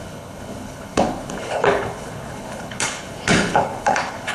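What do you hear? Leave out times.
LEGO bricks being handled and pressed together on a wooden table: irregular clicks and knocks of plastic on plastic and on wood, two of them sharper than the rest.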